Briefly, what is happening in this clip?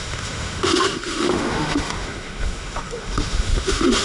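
Creek water running steadily over shallows.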